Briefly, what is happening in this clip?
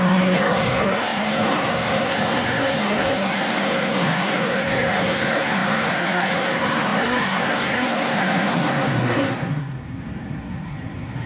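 Square-body Chevrolet pickup's engine pulling a weight-transfer sled in a stock truck pull.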